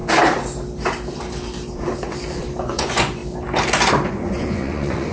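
A handful of separate knocks and thuds as someone walks off and works a door, over a steady low hum.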